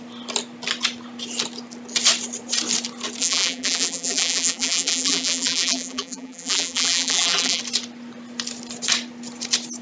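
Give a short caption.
A plastic chisel scraping and picking at a hardened sand block from a dig-it excavation kit, in quick runs of scratchy strokes and clicks over a plastic tray.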